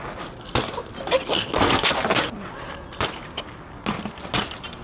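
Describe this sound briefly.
BMX bike ridden along a concrete ledge.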